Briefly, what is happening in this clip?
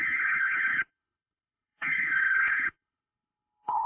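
US Emergency Alert System alert.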